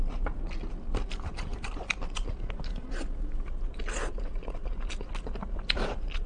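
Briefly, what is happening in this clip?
A person chewing braised meat close to a clip-on microphone, with frequent uneven crunches and sharp wet mouth clicks.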